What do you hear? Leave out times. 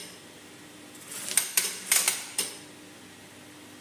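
Brother industrial lockstitch sewing machine in use in short runs of stitching.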